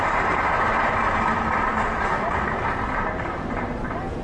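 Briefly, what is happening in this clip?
Busy city street ambience.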